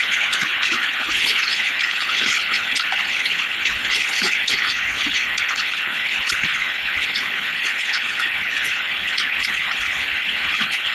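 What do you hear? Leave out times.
Corn on the cob being eaten.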